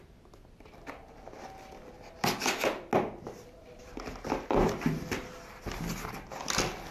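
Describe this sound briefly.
Cardboard mailer box being pulled open and unfolded by hand: several sharp rips and rustles of cardboard.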